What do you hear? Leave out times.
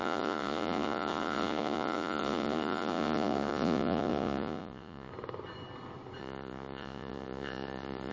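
Brightline passenger trains led by Siemens Charger SCB-40 diesel-electric locomotives passing at close range.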